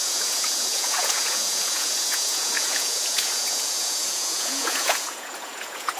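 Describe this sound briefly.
Shallow stream water trickling.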